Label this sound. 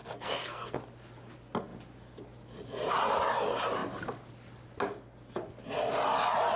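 hand plane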